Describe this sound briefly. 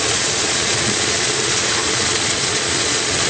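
Food sizzling steadily in a hot pan.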